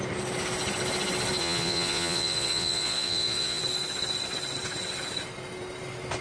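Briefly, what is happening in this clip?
Metal lathe turning an engine cylinder sleeve, the cutting tool scraping on the spinning metal with a steady high squeal over the hum of the running lathe.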